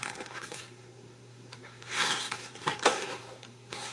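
Cardboard packaging insert being handled and pulled at: short, irregular rustling and scraping, with one sharp click about three seconds in.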